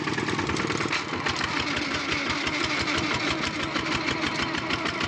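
Kubota RT-series two-wheel tractor's single-cylinder diesel engine running steadily as the tractor drives along, with rapid, even firing pulses.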